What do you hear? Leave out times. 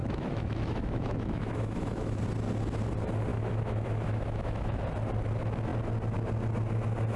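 Yamaha Exciter jet boat's engine running loud and steady at speed, a constant low drone with a rush of water and wind over it.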